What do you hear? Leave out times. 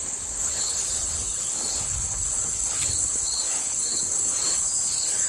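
Insects calling: a steady high-pitched buzz.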